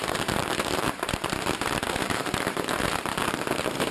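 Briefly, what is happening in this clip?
Firecrackers going off in a dense, unbroken barrage of rapid bangs and crackles.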